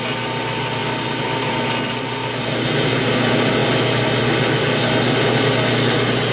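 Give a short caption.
Atlas 10-450 tool post grinder running on its high speed, its small wheel grinding the inside taper of an MT5-to-5C collet adapter turning on a metal lathe, taking a half-thousandth cut: a steady hiss with a faint steady tone.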